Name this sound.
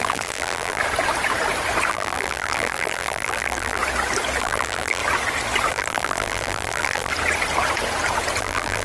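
creek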